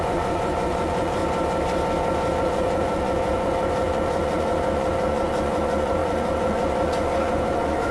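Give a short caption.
Class 66 diesel-electric locomotive's EMD two-stroke V12 engine running steadily while the freight train moves along the line, heard from inside the cab as a constant drone with a low rumble beneath it.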